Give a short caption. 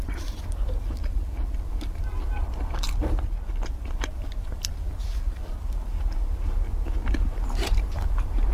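Close-up biting and chewing of a crisp-shelled ice cream bar: irregular crunchy crackles and chewing, over a steady low rumble.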